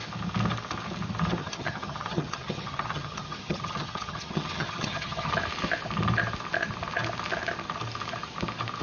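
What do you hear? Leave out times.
Wilesco live-steam tractor running slowly: a steady hiss and sizzle of steam with soft, irregular low chuffs from the chuffer in its exhaust stack and the clatter of its noisy stamped metal gears.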